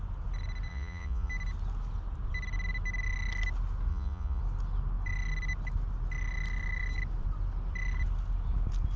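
Metal detector sounding a single high-pitched tone in about seven short on-off beeps, each from a fraction of a second to about a second long, as it is held over a target in the dug hole, one the detectorists take for a bottle cap. A steady low rumble runs underneath.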